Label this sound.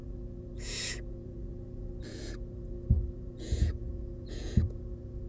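barn owl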